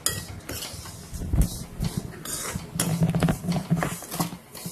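A steel spoon scraping and clinking against a metal kadhai as ghee-roasted vermicelli is stirred and scooped out of the pan. The strokes are quick and uneven, with a denser patch of scraping past the middle.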